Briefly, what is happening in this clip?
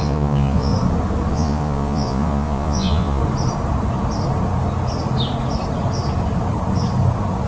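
Small birds chirping.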